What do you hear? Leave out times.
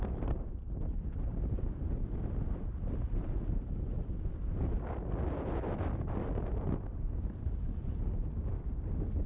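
Loud wind buffeting a chin-mounted action camera's microphone during a mountain bike descent, mixed with tyres rolling on loose dirt and frequent short knocks and rattles from the bike over bumps.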